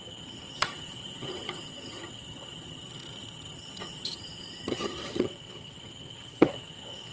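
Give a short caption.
Scattered clicks and taps of small tools and parts being handled on a workbench while a broken wire in the subwoofer is reconnected.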